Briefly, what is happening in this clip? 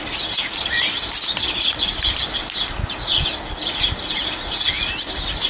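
Many small birds chirping steadily in the background, with faint rustling and creasing of paper being folded by hand.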